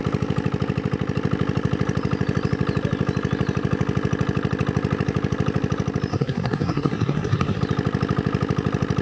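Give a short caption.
Single-cylinder horizontal diesel engine running steadily under load, driving a water pump that draws water out of the pond. Its firing is a fast, even knocking beat.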